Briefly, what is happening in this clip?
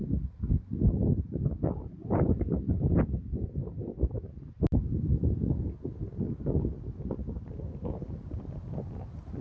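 Wind buffeting the microphone in irregular gusts, a low rumble that comes and goes.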